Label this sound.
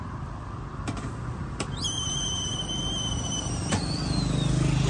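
coffee grinder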